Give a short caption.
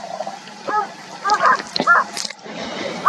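Hunting dogs barking at a distance, a string of short, separate barks as they hold a wild boar at bay.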